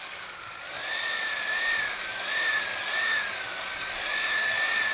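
Electric hand mixer running, its beaters whisking ricotta and whole eggs in a glass bowl: a steady motor whine that wavers slightly in pitch and gets louder about half a second in.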